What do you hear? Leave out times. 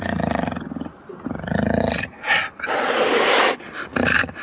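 Jaguar growling and snarling.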